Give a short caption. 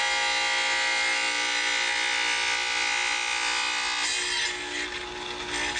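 Small tabletop tile saw running with its blade grinding through a tile as the piece is fed through.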